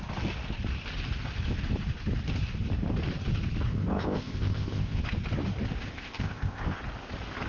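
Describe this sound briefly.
Mountain bike descending a dirt trail at speed.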